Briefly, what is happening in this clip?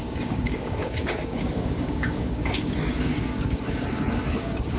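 Viper Pro X battery airbrush kit spraying Awlgrip 545 primer.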